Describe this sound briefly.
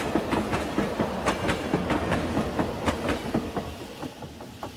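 N-scale model trains rolling past on the layout, a passenger train and a line of boxcars, their wheels clicking over the rail joints in a quick, uneven clatter.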